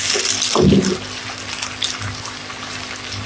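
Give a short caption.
Sliced onions frying in cooking oil over medium heat, just beginning to brown: a faint sizzle with scattered small pops and crackles.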